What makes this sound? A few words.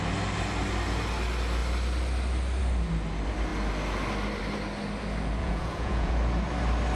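diesel train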